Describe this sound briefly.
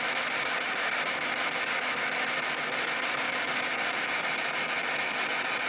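P-SB7 spirit box sweeping the radio band, giving a steady hiss of radio static.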